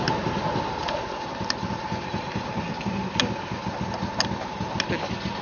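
A small engine idling steadily, with a few sharp clicks scattered through it.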